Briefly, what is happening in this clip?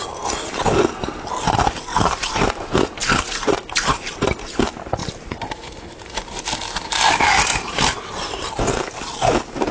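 A person biting and chewing red dragon fruit: a steady run of short mouth clicks and smacks, with several louder bites spread through.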